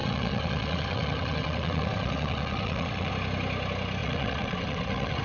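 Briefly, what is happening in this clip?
Tractor diesel engine running steadily at one even speed.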